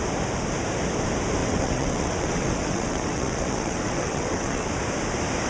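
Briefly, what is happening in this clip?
Ocean surf: a steady, unbroken wash of waves, swelling gently a few times.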